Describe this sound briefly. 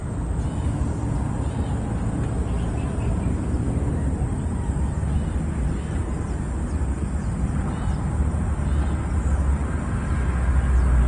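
Outdoor countryside ambience.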